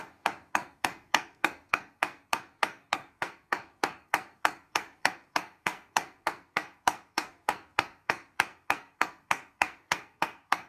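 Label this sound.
hammer on anvil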